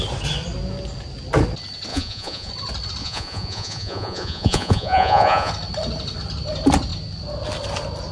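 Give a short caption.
Farmyard animal calls and bird chirps.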